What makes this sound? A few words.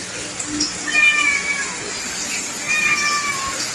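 cat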